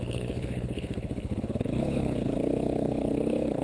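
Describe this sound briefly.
Dirt bike engine under way, revving up and easing off over and over, its pitch repeatedly climbing and falling as the rider rides on.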